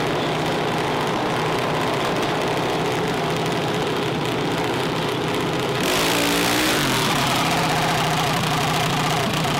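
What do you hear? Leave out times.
Junior dragster's single-cylinder engine running steadily, its pitch wavering briefly a couple of times.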